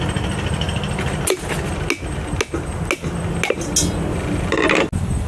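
A mature brown coconut being struck around its middle with a heavy knife blade to crack it open: five sharp knocks about half a second apart, then a short rough burst near the end as the shell gives way.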